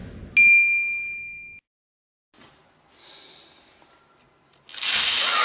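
A single bell-like ding about half a second in that rings out over about a second. Then, about five seconds in, a loud rattling rush as a plastic bottle full of small plastic beads is tipped over and the beads pour out and scatter across a hard tabletop.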